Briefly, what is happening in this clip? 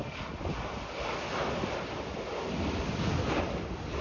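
Boeing 737-900ER's CFM56 turbofan engines running at takeoff thrust during the takeoff roll.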